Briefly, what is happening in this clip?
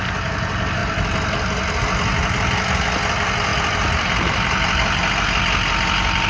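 Ford 6.0L Power Stroke V8 turbo diesel idling, with a steady whine over the engine.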